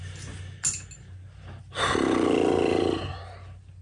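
A light click of glass about a second in, then a man's low, drawn-out wordless groan lasting about a second and a half.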